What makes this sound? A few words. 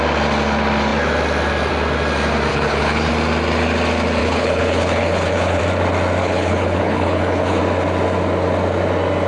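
tractor engine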